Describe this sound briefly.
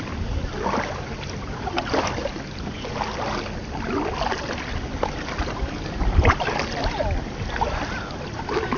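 Kayak paddling on calm water.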